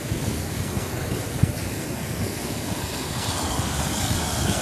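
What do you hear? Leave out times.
Rough sea surf breaking and washing over a concrete pier, with wind buffeting the microphone.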